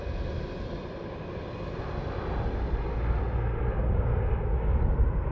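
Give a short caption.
Lockheed C-130H Hercules' four Allison T56 turboprops running on the ground: a steady whine of several held tones over a rumble.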